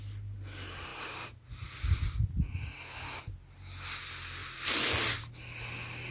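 Gusts of rushing air noise on the phone's microphone, coming and going every second or so, the loudest just before five seconds in, over a faint steady low hum.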